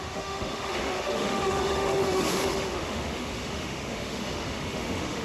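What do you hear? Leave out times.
A freight train passing close.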